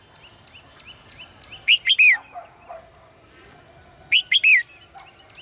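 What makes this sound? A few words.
bulbul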